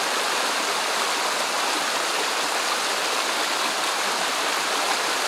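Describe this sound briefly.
Shallow rocky stream flowing over and between moss-covered stones: a steady, even rush of running water.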